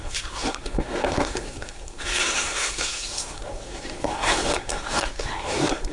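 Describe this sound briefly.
Frozen passion fruit foam ice being bitten and chewed close to the microphone: a dense, continuous stream of brittle crunches and cracks, with a few louder snaps.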